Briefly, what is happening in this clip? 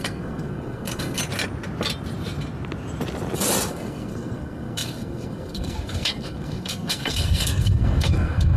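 Scattered sharp clinks and taps of a metal tool against a perforated steel fire pit.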